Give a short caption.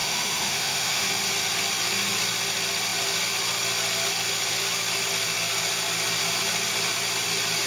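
Milling machine's end mill cutting a pocket into the cast-iron Y slide.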